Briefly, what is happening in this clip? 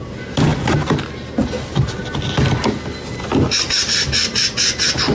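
A taped cardboard box being opened by hand.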